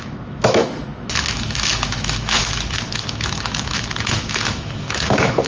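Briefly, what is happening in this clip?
Clear cellophane florist's wrap crinkling and rustling as it is handled and gathered around a flower basket.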